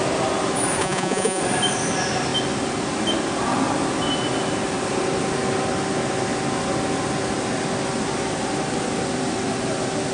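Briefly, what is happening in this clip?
CNC lathe running with its spindle turning: a steady machine hum with several constant tones.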